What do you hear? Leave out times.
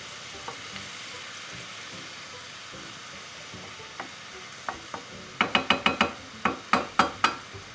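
Sliced field mushrooms sizzling steadily in oil and butter in a non-stick frying pan while a wooden spatula stirs them. Scattered clicks of the spatula against the pan are heard.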